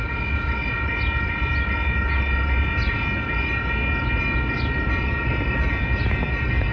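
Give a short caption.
Commuter train approaching the station: a low, even rumble.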